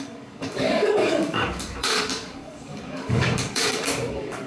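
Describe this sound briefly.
Several sharp clicks and knocks of a plastic bottle being handled and set down on a wooden table.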